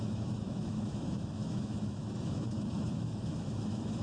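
Steady low rumble inside a Chevrolet's cabin while driving in heavy rain: tyres on the wet road and rain on the car.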